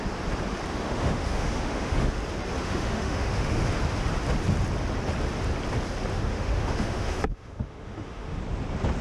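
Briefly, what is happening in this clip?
Fast river water rushing through riffles and small whitewater rapids around a canoe, with wind buffeting the microphone.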